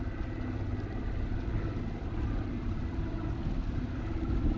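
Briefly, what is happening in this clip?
Bass boat's outboard motor running under way, a steady drone with wind and water noise.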